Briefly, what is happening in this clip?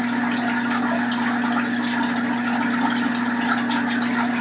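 Steady low electrical hum and hiss, with faint scratchy rubbing of an oil pastel being stroked across drawing paper.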